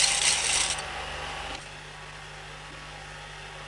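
Steady hiss for nearly two seconds that then cuts off, leaving a faint low hum: background noise of an old tape recording between sound cues.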